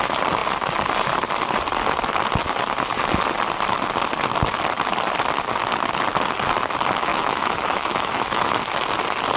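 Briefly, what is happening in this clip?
Steady rain falling, with a few sharp, brief thumps at irregular moments.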